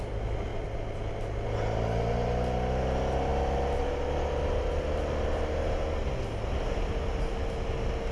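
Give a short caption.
Motorcycle engine running at road speed under heavy wind and road noise.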